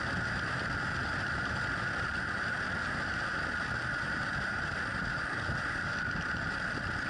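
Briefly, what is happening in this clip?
Yamaha Drag Star 1100's V-twin engine running quietly at low speed.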